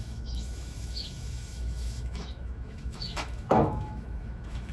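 Aerosol brake cleaner spraying into a motorcycle carburettor in a short hiss from about half a second in to about two seconds, followed by a single sharp knock with a brief ring near the end, the loudest sound. Birds chirp now and then.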